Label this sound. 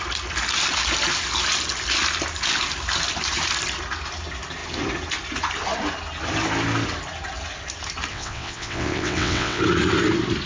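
splashing water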